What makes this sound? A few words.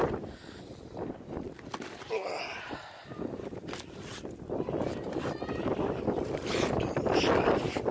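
wind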